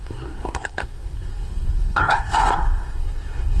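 A few light clicks and knocks of handling gear around the clay target thrower about a second in, then a brief mutter of voice.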